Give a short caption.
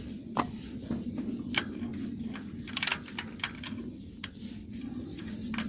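Irregular light metallic clicks and ticks as a nut is threaded by hand onto the axle of a trike wheel's hub.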